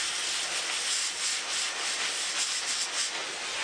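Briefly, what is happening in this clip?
Sandblasting gun blasting abrasive grit at a steel moped frame.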